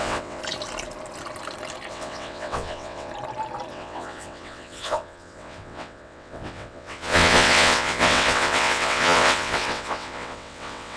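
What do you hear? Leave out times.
Minced meat and vegetables in a pot being stirred with a wooden spatula, with scattered clicks and scrapes.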